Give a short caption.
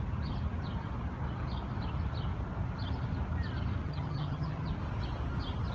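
Canada goose goslings peeping.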